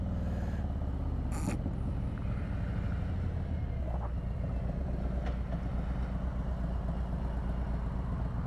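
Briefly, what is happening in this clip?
Harley-Davidson Electra Glide's V-twin engine running at low speed.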